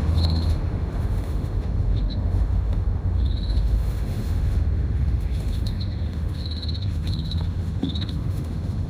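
Ducklings giving soft, short trilling peeps, about a dozen brief high calls scattered irregularly, over a low steady rumble.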